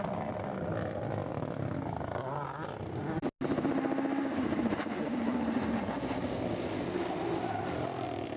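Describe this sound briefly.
Mini WRC rally car's turbocharged 1.6-litre four-cylinder engine revving hard, its pitch climbing and dropping again and again as it accelerates and shifts gear. Three separate passes are cut together.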